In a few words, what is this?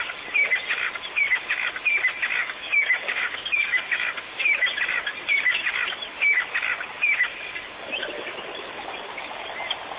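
animal calls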